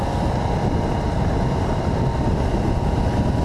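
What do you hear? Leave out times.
Motorcycle engine running at a steady cruise, its note drifting slowly up and down, with wind rushing over the camera microphone.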